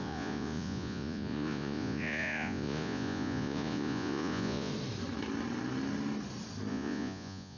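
Engine of a rusty rat-rod Volkswagen Beetle running and being revved up and down repeatedly. A short high-pitched sound cuts through about two and a half seconds in.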